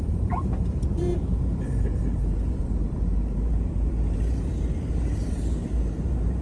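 Steady low rumble of a car driving, heard from inside its cabin: engine and tyre noise on the road. A brief faint chirp comes about half a second in.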